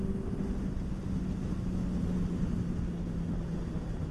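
Motorcycle engine with a Yoshimura exhaust running at a steady high pitch while overtaking at speed. Wind rushes heavily over the microphone.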